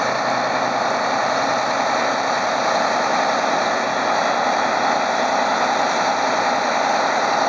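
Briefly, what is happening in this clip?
Concrete boom pump truck's engine running steadily as it pumps concrete into the foundation forms.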